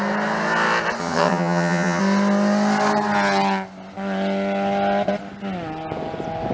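Peugeot rally car's engine running hard at high revs as it accelerates up the road past. The pitch climbs and then drops back sharply three times: about a second in, around the middle, and near the end.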